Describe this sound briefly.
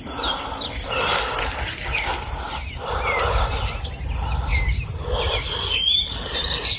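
Pond-side outdoor ambience.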